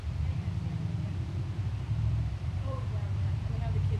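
A low, steady rumble with faint voices in the distance.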